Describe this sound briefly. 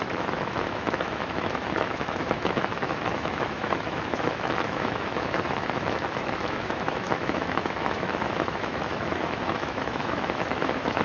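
Steady rain, a dense even patter of drops, with no change through its length.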